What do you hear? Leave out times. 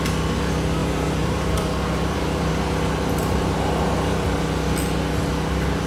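Steady machine hum made of several fixed low tones, unchanging in level.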